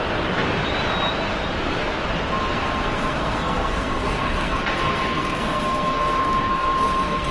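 Jet airliner engines running in a steady rush as a Boeing 787-9 slows on the runway after landing. About two and a half seconds in, a steady high tone comes in over it.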